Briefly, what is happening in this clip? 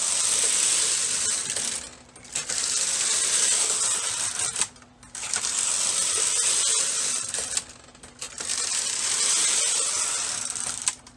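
Carriage of a Brother KH-260 bulky knitting machine pushed back and forth across the metal needle bed, knitting nine rows of Fairisle pattern.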